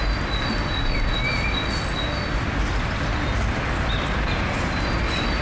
Recorded on a rainy sunday in London, Streatham/Brixton Hill